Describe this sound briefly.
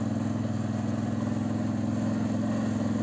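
Two-cylinder ATV engine running under load at cruising speed, its pitch rising and falling gently with the throttle.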